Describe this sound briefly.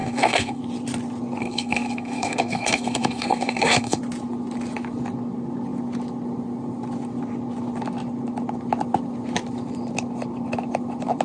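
Packing paper crinkling and tearing as it is pulled out of a clear vinyl crossbody bag, with scattered clicks of zipper and metal hardware.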